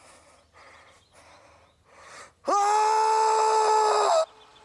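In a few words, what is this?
scream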